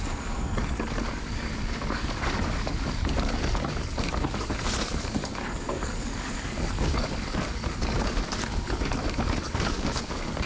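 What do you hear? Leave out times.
Mountain bike riding down a dirt and rock trail: tyres rolling over the ground, with frequent clicks, knocks and rattles from the bike over the bumps.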